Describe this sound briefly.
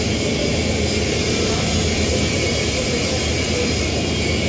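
Steady mechanical roar, like a large fan or engine running without letup.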